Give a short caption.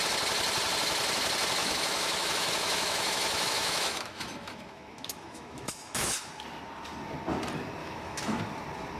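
TSH-2619 Goodyear welt inseam chain-stitch sewing machine running at speed.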